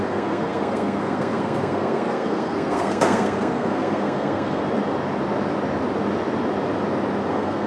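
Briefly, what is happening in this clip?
Laminar-flow cabinet blower running steadily, a constant fan rush with a low motor hum.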